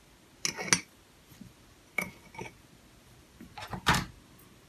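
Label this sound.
spoon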